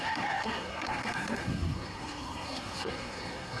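Game chickens clucking in short calls, mostly in the first second and a half. A few sharp clicks and taps are scattered through it.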